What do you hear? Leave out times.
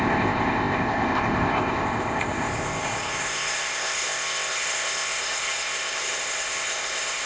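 Metal lathe running while turning a copper bar, a steady machine whine made up of several held tones.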